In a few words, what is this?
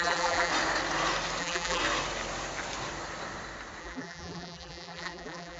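truck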